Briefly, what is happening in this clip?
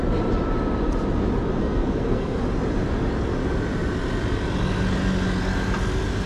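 Steady low rumble of city street traffic.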